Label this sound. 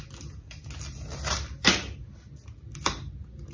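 paper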